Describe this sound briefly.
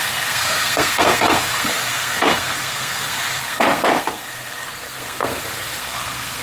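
Fenugreek leaves sizzling in oil in a kadhai.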